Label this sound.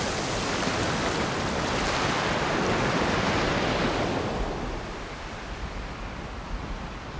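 ocean waves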